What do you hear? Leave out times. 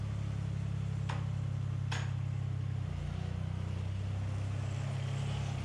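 Compact farm loader's engine running, its speed rising and falling a few times as it drives, with a few sharp clanks and rattles.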